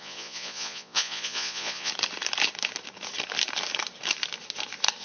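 Crinkling packaging: a printed accessory pouch being lifted out of a cardboard box and handled, in a dense run of irregular crackles.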